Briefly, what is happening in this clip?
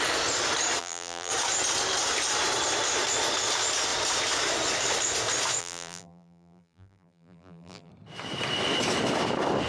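Recorded New York City subway train pulling out.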